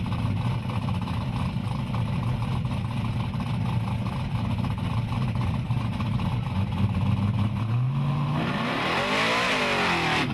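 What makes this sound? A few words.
car engine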